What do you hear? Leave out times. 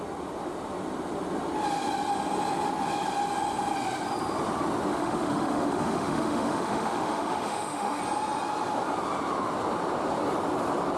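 A Class 150 Sprinter diesel multiple unit runs into the platform, its wheels and brakes squealing in high tones as it slows.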